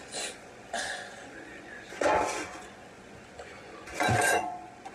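Metal cookware clanking on a kitchen counter: two loud clanks about two seconds apart, the second ringing briefly, with a few lighter knocks around them.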